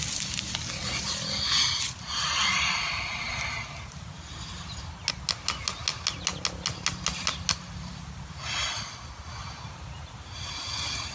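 A folding knife with a serrated edge scraping and sawing at a small piece of dry wood, in rasping strokes. About a third of the way in comes a quick, even run of about a dozen sharp clicks as the blade works against the wood.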